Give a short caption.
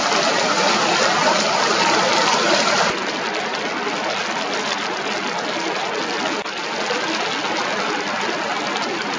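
Whitewater river rapids rushing, a loud steady roar of water.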